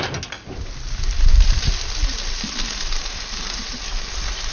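A short metal clank right at the start, then chicken wings and legs sizzling on a charcoal grill: a steady crackling hiss of fat and juices on the hot grates.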